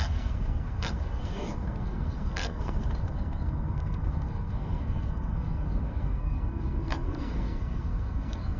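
Wind rumbling on the microphone, with a few sharp clicks and knocks from hands handling a drone remote controller.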